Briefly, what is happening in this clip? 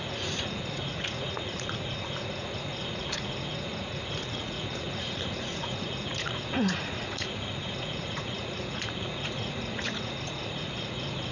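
Steady chirping of crickets, with scattered soft clicks and smacks of chewing.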